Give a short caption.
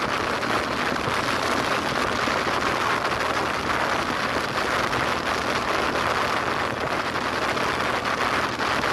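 Steady rushing hiss of wind and road noise on a camera moving along a road, with a faint low hum underneath.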